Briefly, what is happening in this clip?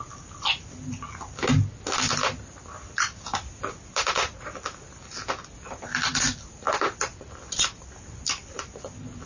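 Close-up eating noises: wet lip smacks, sucking at the fingers and chewing, as a series of short smacks and clicks that come in irregular clusters.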